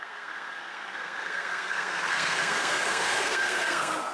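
Pesa Gama 111Ed electric locomotive running light past at speed: a rush of wheels and air that swells to a peak and then fades, with a steady high whine that drops in pitch as it goes by.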